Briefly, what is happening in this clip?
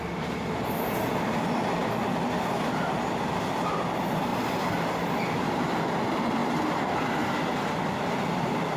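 A freight train passes at speed.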